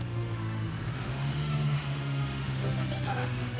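A steady, low engine hum from a motor vehicle running nearby, holding one pitch throughout.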